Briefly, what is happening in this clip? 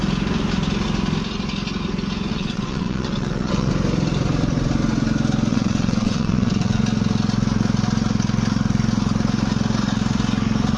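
Traditional sugarcane-juice crushing machine running, its powered vertical rollers pressing sugarcane stalks with a steady engine-like drone.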